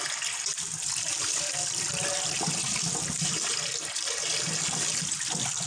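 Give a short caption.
Tap water running steadily in a steady stream.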